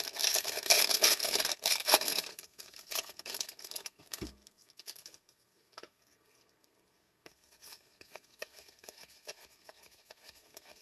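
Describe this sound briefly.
A hockey card pack wrapper being torn open by gloved hands.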